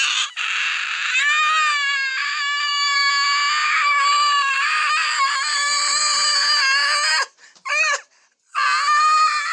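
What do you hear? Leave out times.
An injured person wailing and crying out in pain while their wounds are cleaned and dressed.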